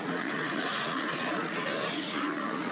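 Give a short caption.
Several motocross bikes racing together, their engines revving up and down over one another in a continuous wavering drone.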